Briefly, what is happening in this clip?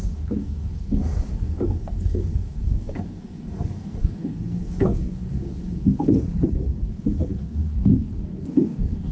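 Low steady rumble aboard a small fishing boat, with scattered faint irregular taps and clicks from handling a spinning rod and reel.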